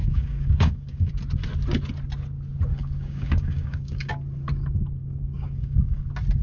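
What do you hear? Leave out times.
Fishing boat on the water: a steady low hum with scattered sharp clicks and knocks.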